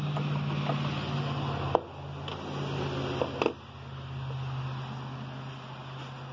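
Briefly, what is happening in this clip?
Ratchet and 15 mm socket clicking irregularly as the wiper arm nut is backed off.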